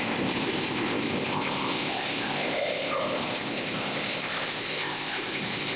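Crowd babble: many people talking at once, steady throughout, with no single clear voice.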